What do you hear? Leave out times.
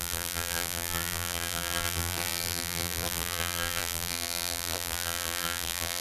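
Pepper being dispensed over food: faint, rapid, scratchy clicking over a low steady hum.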